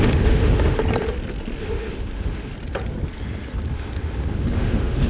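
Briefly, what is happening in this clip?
Mountain bike descending a dirt singletrack, heard from the rider's camera.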